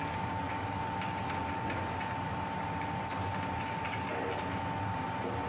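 Steady machinery hum with a constant whine, over light metal clicks of nuts being threaded by hand onto the flange bolts of a pump's rubber compensator. A sharp metal clank comes near the end.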